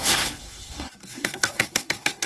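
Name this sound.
whisk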